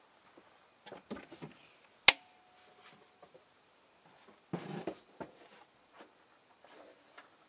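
Camp gear being handled: scattered knocks and rustles, a sharp metallic clink about two seconds in that rings on briefly, and a louder clatter a couple of seconds later.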